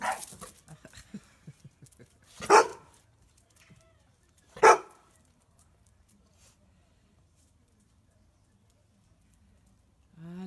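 A dog barks three times, single sharp barks about two seconds apart, the second and third the loudest.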